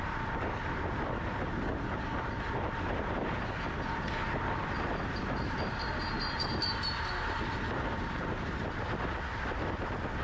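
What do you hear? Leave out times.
Steady rush of wind and rolling noise from a track bicycle ridden at racing speed, with a thin steady hum throughout.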